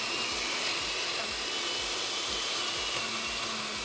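Countertop blender running steadily at speed, its motor giving a thin high whine as it purées a chunky pepper, cilantro and mayonnaise salsa into a smooth sauce.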